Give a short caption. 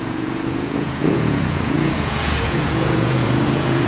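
Steady city street traffic at an intersection: cars driving past.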